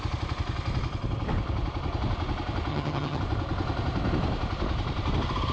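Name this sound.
motorcycle engine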